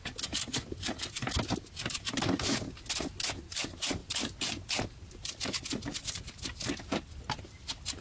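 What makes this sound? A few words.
vegetable peeler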